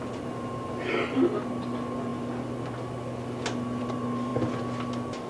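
Interior running noise of an ICE 1 (class 401) high-speed train: a steady hum and low rumble with a few faint clicks. A brief higher sound about a second in is the loudest moment, and the hum cuts off shortly before the end.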